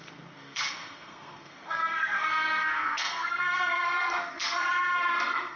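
A class of young children reading aloud together in unison, chanting drawn-out syllables, starting about one and a half seconds in. A sharp knock comes about half a second in, before the chanting.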